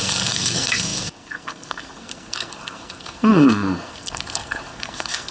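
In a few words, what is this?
grilling meat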